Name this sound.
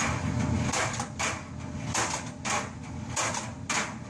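clothes dryer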